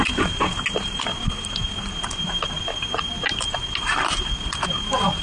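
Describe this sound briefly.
Close-miked eating sounds.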